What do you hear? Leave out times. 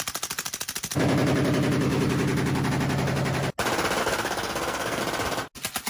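Full-auto gunfire in stretches.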